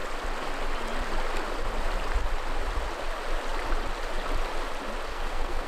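Mountain river flowing over rocks: a steady rushing of water.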